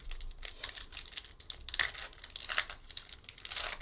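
Silver foil wrapper of a trading card pack crinkling and tearing open by hand: a run of sharp crackles, with louder rips about two seconds in and near the end.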